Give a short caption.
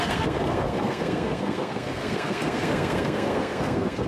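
Steady rushing noise of wind buffeting the microphone, over the splashing of swimmers racing freestyle.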